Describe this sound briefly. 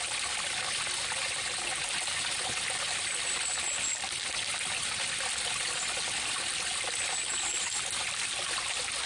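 A stream trickling steadily.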